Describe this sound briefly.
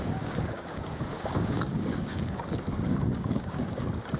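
Wind buffeting the microphone in steady gusts over choppy water lapping against the boat.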